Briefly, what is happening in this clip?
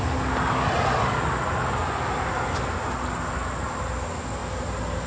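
Road traffic: a steady low engine hum.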